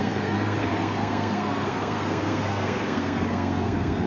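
Armoured Land Rover Defender police jeep driving close past on a dirt track, its engine running steadily under the noise of its tyres on the dirt.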